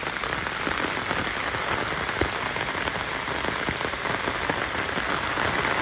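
Heavy rain pouring down: a steady, dense hiss with many small drop impacts close by.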